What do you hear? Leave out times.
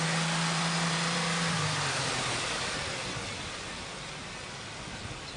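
Subaru Impreza Sport 1.6i's FB16 1.6-litre flat-four boxer engine idling.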